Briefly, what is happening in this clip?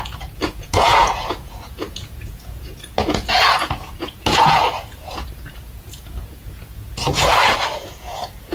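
Eating the last noodles and broth of a bowl of tonkotsu ramen.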